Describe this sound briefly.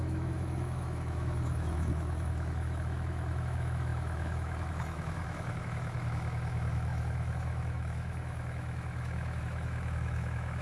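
Mahindra 475 DI tractor's four-cylinder diesel engine running steadily while it pulls a rotavator through dry soil.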